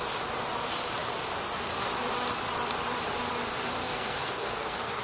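Honey bees buzzing around an open hive: a faint, steady hum, with a few light clicks about half a second in and near the end as the wooden frames are handled.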